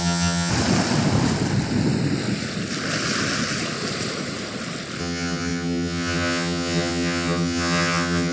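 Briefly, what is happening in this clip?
Small sea waves washing up on a sandy beach, the surf swelling and easing, with wind buffeting the microphone.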